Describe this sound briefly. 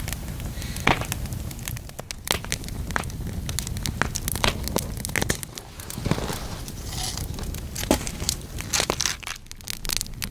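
Wood campfire crackling, with irregular sharp pops over a faint steady hiss.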